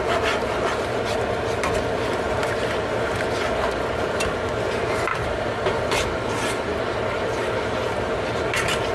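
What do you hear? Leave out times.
Black plastic spatula stirring and scraping through thick tomato sauce in a nonstick frying pan, a rubbing, rasping sound over a steady hum, with a few faint clicks.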